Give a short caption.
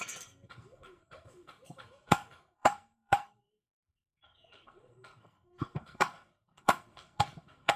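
Claw hammer striking a teak wood frame as it is nailed together.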